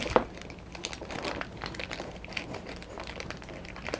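Thin plastic bag crinkling and crackling as a hand microphone is worked out of it, in irregular crackles with a sharper one about half a second in.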